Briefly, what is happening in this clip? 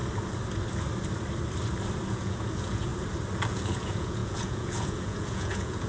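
Steady low mechanical hum, with faint scattered clicks and rustles from gloved hands mixing sliced onions and peppers in a foil pan.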